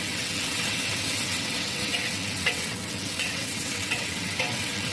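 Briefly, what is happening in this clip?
Red onion chunks and minced pork sizzling in a hot wok, with a metal spatula repeatedly scraping and clinking against the pan as the stir-fry is tossed.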